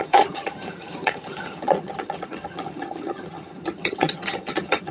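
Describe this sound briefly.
Irregular clicks, taps and scrapes of a screwdriver and hands on the metal head and mounting bracket of a boat's fuel water separator as its mounting screws are worked loose.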